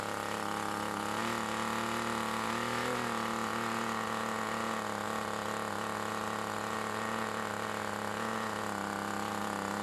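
Super Tigre G75 two-stroke glow engine running steadily on its first break-in run, turning an APC 11x8 propeller. Its pitch lifts a little a second or two in and then holds with slight wavering.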